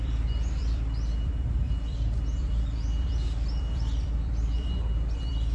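Steady low outdoor rumble with small birds chirping faintly and rapidly over it, about three or four chirps a second.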